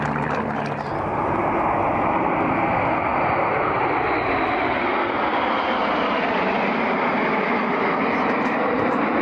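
Formation of eight BAe Hawk T1 jets, Rolls-Royce Turbomeca Adour turbofans, flying past. It swells to a steady roar about half a second in, with a faint high whine that slowly falls in pitch.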